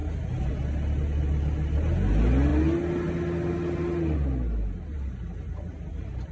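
Forklift engine running, revving up about two seconds in, holding a steady higher pitch for a second or two, then dropping back to idle, as the hydraulic control levers are worked and the engine takes up the hydraulic load.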